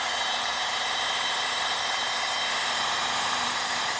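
Wagner electric heat gun running: a steady rush of blown air over a faint motor hum, aimed at faded plastic bumper trim to bring back its black.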